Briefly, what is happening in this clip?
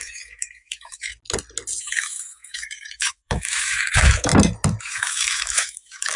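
Glossy slime mixed with foam beads and glitter being folded, stretched and squeezed by hand: wet squelching broken by many irregular sharp pops and crackles.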